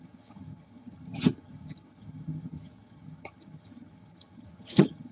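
Gloved hands shuffling a stack of 2017-18 Panini Prizm basketball cards, the glossy cards sliding and flicking against one another in soft rustles and clicks. Two louder taps come about one and a half seconds in and near the end.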